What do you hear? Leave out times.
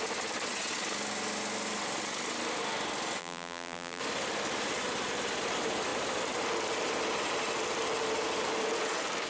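John Deere 216 lawn tractor engine running steadily just after a cold start on choke, with a steady whine over the engine noise; the owner hears noise from the PTO, which he thinks could just need gapping.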